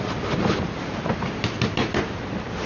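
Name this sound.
cat chewing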